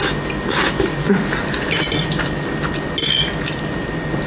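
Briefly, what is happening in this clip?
Close-miked eating: slurping and chewing a forkful of spaghetti, with a few sharp clicks of a metal fork against a plate.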